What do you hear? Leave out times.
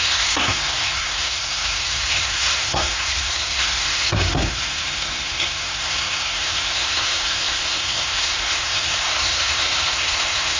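Sliced mushrooms sizzling in a stainless steel pan while being stirred with a wooden spoon, the spoon knocking against the pan now and then.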